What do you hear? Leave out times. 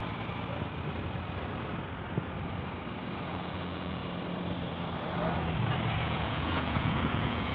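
Wind buffeting a phone's microphone in gusts.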